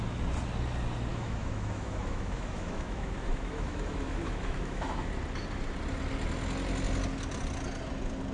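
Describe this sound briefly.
City street traffic.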